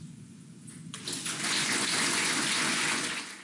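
Audience applause, starting about a second in after the talk's closing line and fading out near the end.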